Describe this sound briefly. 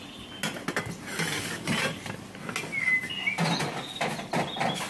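Glassware and bar tools knocking and clinking on a bar counter as a bartender handles them while mixing a drink.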